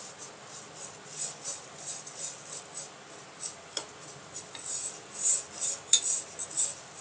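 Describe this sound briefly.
Wooden spoon stirring vermicelli and grated coconut as they fry in ghee in a non-stick pan.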